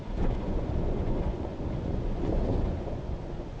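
Low, noisy rumble of a pickup truck rolling over a rough dirt trail, starting about half a second in, with a sharp knock just before the end.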